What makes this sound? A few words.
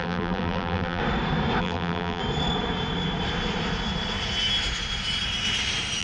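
jet engine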